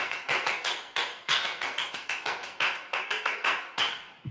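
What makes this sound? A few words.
hand claps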